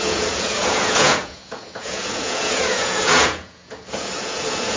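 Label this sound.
cordless drill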